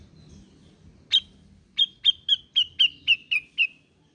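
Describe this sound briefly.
A grey-cheeked bulbul (cucak jenggot) singing in repeated short phrases of rapid, clipped notes separated by pauses.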